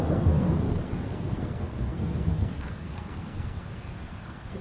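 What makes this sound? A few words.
thunderstorm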